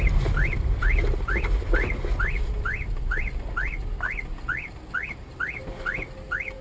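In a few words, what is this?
car interior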